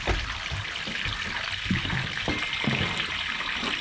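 Ice water pouring and splashing as fish and ice slurry are dumped from a fish box, with a few irregular knocks.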